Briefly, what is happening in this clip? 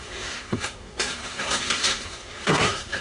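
Rustling and bumping as a helmet is packed into a suitcase.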